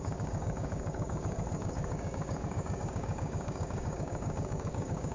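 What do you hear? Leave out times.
Engine of a small wooden motorboat running steadily while under way, with a fast, even chugging.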